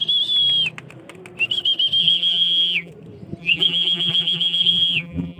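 A person whistling to call pigeons into a trap cage: three long, high, warbling whistles of about a second and a half each, with short pauses between them.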